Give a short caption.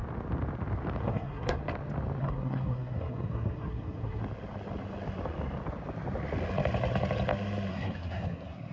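Straight-piped turbocharged Audi A4 exhaust at the tailpipe.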